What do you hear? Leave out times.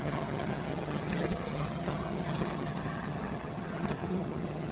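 Powerboat running fast with its outboard engines giving a steady low drone under the rush of spray and breaking waves, with wind buffeting the microphone.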